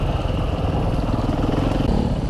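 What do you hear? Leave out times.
Husqvarna FE 501 single-cylinder four-stroke enduro bike riding a rough trail, its engine note rising and falling constantly with the throttle.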